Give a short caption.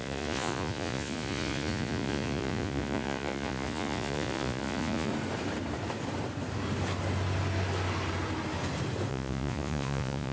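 Double-stack intermodal freight train's well cars rolling past close by: a loud, steady rumble of steel wheels on rail with clickety-clack over the rail joints.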